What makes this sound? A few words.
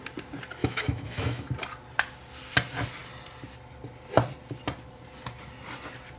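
multimeter case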